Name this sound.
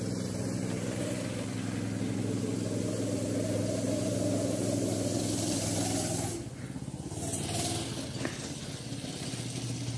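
go-kart engine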